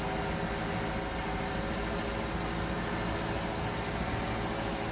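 Compact tractor's engine running steadily as the tractor drives slowly through the woods.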